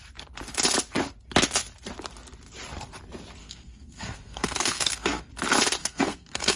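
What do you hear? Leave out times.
Thick, glossy white slime being pressed and squished by hand, giving quick runs of crackling, popping clicks from the air bubbles squeezed through it, with short pauses between squishes.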